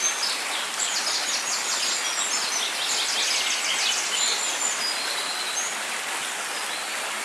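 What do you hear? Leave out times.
Steady rush of flowing stream water.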